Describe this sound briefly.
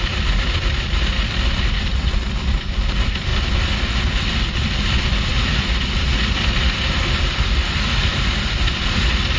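Kawasaki Ninja H2's supercharged inline-four running steadily at motorway cruising speed, with wind buffeting the microphone as a constant low rumble.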